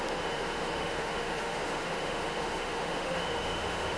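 Steady background hiss with a faint electrical hum and no distinct events: room tone.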